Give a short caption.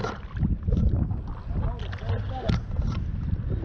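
A 212cc single-cylinder engine running a motorized kayak under way, with water rushing past the hull.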